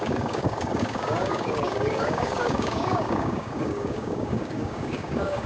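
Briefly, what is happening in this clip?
A small boat's motor running, with wind and water noise on the microphone and voices in the background.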